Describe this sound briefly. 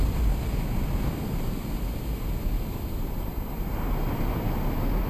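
Wind buffeting the microphone.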